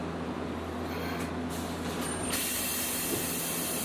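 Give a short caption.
Running sound of a Hiroshima Electric Railway 800-series streetcar heard from inside the car, very noisy: a steady low hum and rolling rumble on the rails.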